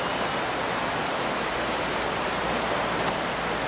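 Steady rush of whitewater from the river rapids of the slalom course, an even roar of water over rocks.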